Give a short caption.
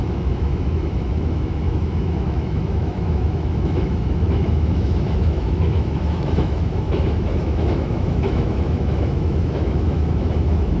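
Cabin of a Hankyu 9300 series electric train running, heard from inside the car: a steady rumble of wheels on rail.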